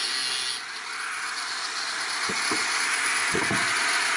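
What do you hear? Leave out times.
Angle grinder with a thin cut-off disc cutting into a steel sword blank: a steady, loud hiss and whine of abrasive on steel, its load changing a few times as the disc bites and eases.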